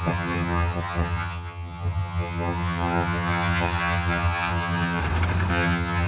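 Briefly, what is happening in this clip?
Komatsu crawler bulldozer's diesel engine working hard as it pushes soil and rocks.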